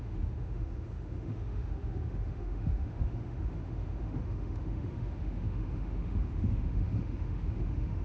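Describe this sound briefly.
Car driving along a snow-covered, slushy road, heard from inside the cabin: a steady low rumble of engine and tyres.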